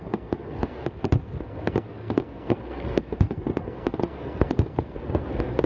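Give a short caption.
Rapid-fire fireworks barrage: shells bursting in quick succession, a dense, unbroken run of booms and crackles.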